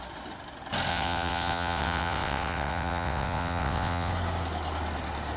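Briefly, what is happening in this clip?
Diesel engine of a wheel loader with log forks, revving up and falling back again and again as it drives and lifts a log.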